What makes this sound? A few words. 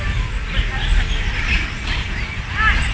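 bird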